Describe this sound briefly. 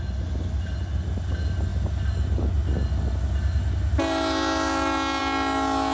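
Norfolk Southern diesel freight locomotive sounding its air horn for a grade crossing.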